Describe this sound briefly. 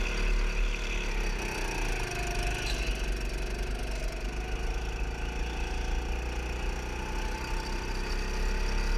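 Go-kart motor running at speed, its pitch slowly rising and falling as the kart speeds up and slows through the corners, over a steady low rumble.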